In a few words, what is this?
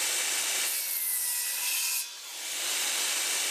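circular saw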